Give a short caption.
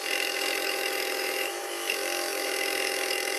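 Benchtop scroll saw running with a steady motor hum, its reciprocating blade cutting small discs from thin wood.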